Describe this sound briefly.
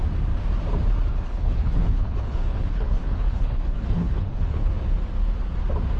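Coach bus heard from the driver's cab: a steady low engine and road drone on a wet road.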